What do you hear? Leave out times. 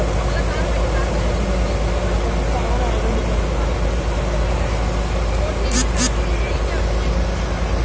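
Diesel engine of a truck-mounted Demag mobile crane running steadily while it holds a suspended metro car, with a low rumble throughout.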